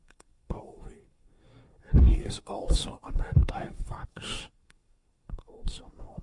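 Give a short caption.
A person whispering speech in uneven phrases, with short pauses between them.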